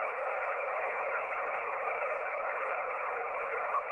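Steady static hiss from a CB radio's speaker while receiving on 27.565 MHz upper sideband, with no readable signal above the band noise.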